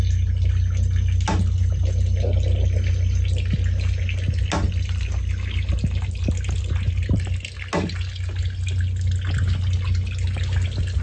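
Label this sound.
dripping liquid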